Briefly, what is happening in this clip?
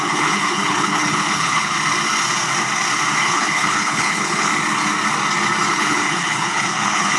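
Steady, loud noise of a de Havilland Twin Otter's turboprop engines and rushing air inside the jump plane's cabin, played back through a TV.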